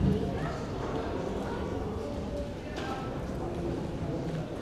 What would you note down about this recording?
The great and beautiful Utopia library. It is intended as a meeting place, so silence is not required.